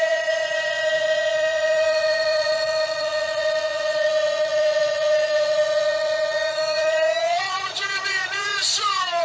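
Football TV commentator's drawn-out goal cry: one long held note for about eight seconds, then the voice breaks into shorter wavering, falling calls near the end.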